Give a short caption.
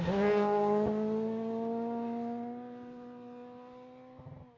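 Rally car engines at full throttle on a gravel stage, pitch climbing and dropping back at each gear change as the cars approach and pass.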